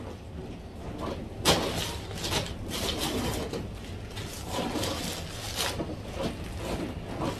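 Plastic mailer bag crinkling and rustling as it is handled and opened, in several irregular bursts, the sharpest about one and a half seconds in.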